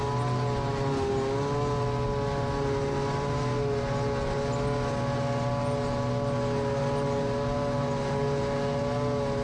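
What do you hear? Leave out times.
Massey Ferguson 8732 tractor pulling a Dion 2430 forage harvester chopping hay: a steady engine drone with a pitched machine whine over it, wavering slightly in pitch now and then.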